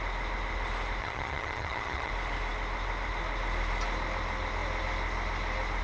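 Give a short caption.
Truck engine running steadily to power a truck-mounted crane during a lift.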